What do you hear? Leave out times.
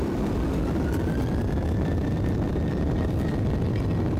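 Boeing 737-800's CFM56-7B turbofan engines spooling up for the takeoff roll, heard from inside the cabin.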